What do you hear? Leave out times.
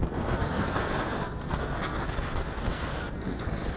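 Wind buffeting the microphone of a body-worn camera, loud and uneven.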